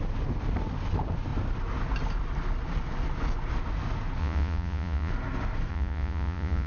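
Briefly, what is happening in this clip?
Cabin noise of a 1999 Chevrolet Monte Carlo with a supercharged 3800 V6 cruising on the highway: a steady low drone of engine and road noise.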